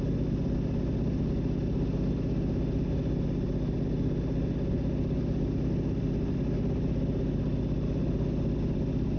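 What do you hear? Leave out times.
Zlin Z-37A-2's nine-cylinder M-462 RF radial engine and propeller running steadily in flight, heard from inside the cockpit.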